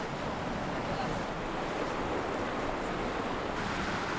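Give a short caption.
Steady, loud rush of a fast mountain river running over rapids, an even noise with no engine in it.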